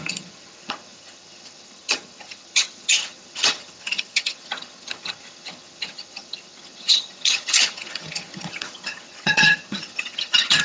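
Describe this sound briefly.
Aluminium tubes and plastic fittings of a Folbot Citibot folding-kayak frame clacking and clicking as they are handled and fitted together, in irregular sharp knocks.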